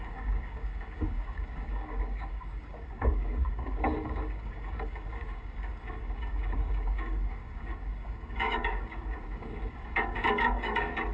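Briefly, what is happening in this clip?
Wind buffeting the microphone over water rushing and splashing along the hull of an S2 9.1 sailboat under sail.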